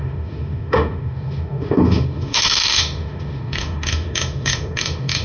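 Snap-off utility knife having its blade slid out: a run of about seven sharp ratchet clicks, about four a second. Before them come a knock and a short, loud scraping rustle as the knife is picked up.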